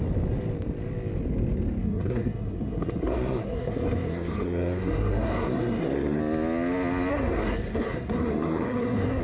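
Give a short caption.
Yamaha YZ465G's two-stroke single-cylinder engine at race pace, heard from on board the bike, revving up and dropping back again and again as the rider works the throttle and gears.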